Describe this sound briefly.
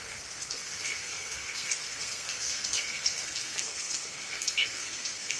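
Light rain: a faint steady hiss with many drops ticking irregularly.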